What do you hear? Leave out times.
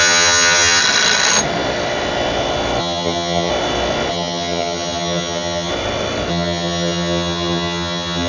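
Steel lawn mower blade ground against the wheel of a 6-inch bench grinder.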